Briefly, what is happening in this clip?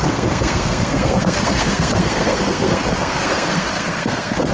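Wind buffeting the microphone, with irregular splashes and sloshing steps of feet wading through shallow seawater.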